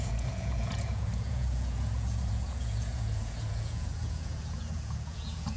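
A low, steady engine-like rumble with a few faint clicks.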